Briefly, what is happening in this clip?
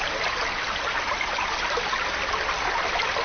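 Running stream: a steady, even trickling and burbling of water that never stops, with a faint low hum underneath.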